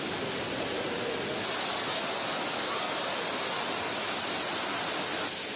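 Steady rushing background noise with no distinct events, its tone shifting abruptly about one and a half seconds in and again near the end.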